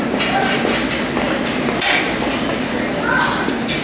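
A single sharp knock about two seconds in, over steady background hum and faint voices.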